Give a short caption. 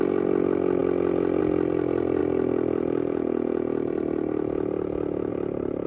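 ACA Banshee 115 electromechanical outdoor warning siren winding down after a full-alert test: its motor is no longer driving it, so the tone slowly slides down in pitch and fades as the rotor coasts to a stop.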